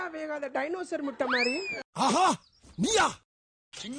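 Children's voices: talking at first, then a squeal that rises and falls near the middle, followed by two short, loud arching cries about a second apart.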